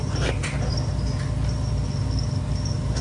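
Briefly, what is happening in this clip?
Orange tabby kittens mewing, about half a dozen short high meows spread through, while their paws and claws tap and scratch at a glass pane in sharp clicks. A steady low hum sits underneath.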